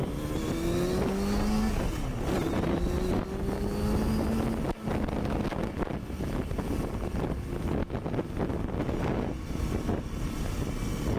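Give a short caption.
Kawasaki ZX-6RR sport bike's inline-four engine on the move, accelerating through the gears.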